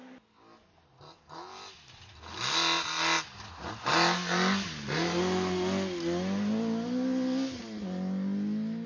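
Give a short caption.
Volkswagen Polo rally car's engine revving hard on a gravel stage, its pitch repeatedly climbing and dropping as it shifts gears and lifts for corners, in several separate passes.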